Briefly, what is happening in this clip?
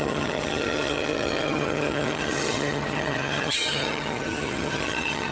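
Double-stack intermodal freight cars of a long train rolling past close by: a steady heavy rolling of steel wheels on rail.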